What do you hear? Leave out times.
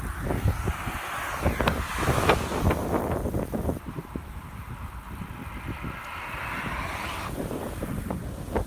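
Wind buffeting the microphone of a camera carried on a moving road bicycle.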